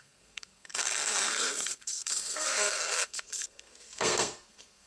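Nikon Coolpix S3000 zoom lens barrel grinding and rasping in two bursts as its motor strains to move it: sand is caught in the lens mechanism. About four seconds in come two sharp knocks on the table, the loudest sounds.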